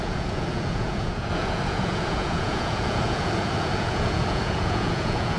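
Steady rushing of a river spilling over a low weir, a continuous even roar of white water with no pauses or changes.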